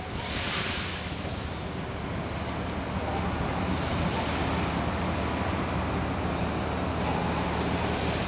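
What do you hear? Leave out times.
Diesel engine of a Liebherr 954 scrap-handling machine running steadily as a low hum under a broad rush of wind on the microphone.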